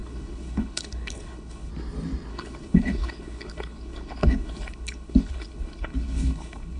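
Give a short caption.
Close-miked chewing of soft, saucy mac and cheese: wet mouth sounds with irregular small clicks and a few sharper knocks.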